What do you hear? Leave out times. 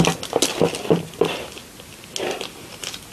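Small novelty erasers and their plastic packaging handled close to the microphone.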